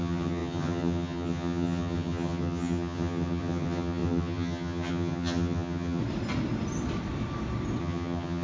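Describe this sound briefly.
Packing-line machinery with a rotary bin filler running steadily as it fills a bin with oranges: a constant low hum and rumble, with scattered light clicks and knocks and faint high squeaks.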